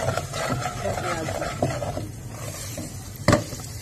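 Wooden spatula stirring and scraping around a metal pot as cumin, nigella and mustard seeds sizzle and crackle in hot oil with turmeric and ground chili, the sign the oil is hot enough for the tempering. A single sharp knock about three and a half seconds in.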